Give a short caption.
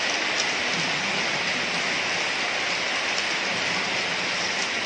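Steady rain falling on wet paving, an even hiss that holds at the same level throughout.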